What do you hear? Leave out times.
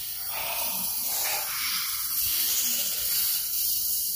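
Jet nebulizer hissing steadily as mist flows through a child's face mask, with the child breathing through it during an inhalation treatment for a blocked nose and cough.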